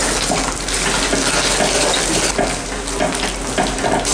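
Wooden spatula stirring and scraping a thick, sticky jaggery, mawa and ground dry-fruit mixture around a nonstick kadhai, in irregular short strokes. The mixture is cooking over a low flame with a faint sizzle.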